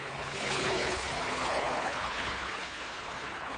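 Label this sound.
vehicle engine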